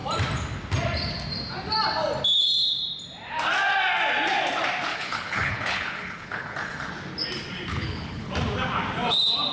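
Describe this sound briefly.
Pickup basketball game on a hardwood gym floor: the ball bouncing and players calling out to each other, echoing in the hall.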